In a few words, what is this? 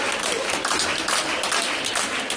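clapping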